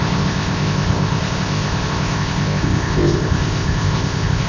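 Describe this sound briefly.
Steady low machine hum.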